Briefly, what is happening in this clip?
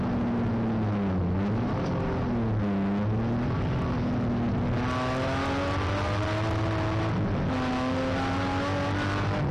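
Race car engine heard loud from inside the caged cabin, its pitch climbing through long pulls and dropping sharply at each gear change. There are quick dips and rises in revs several times, as when braking and downshifting for corners.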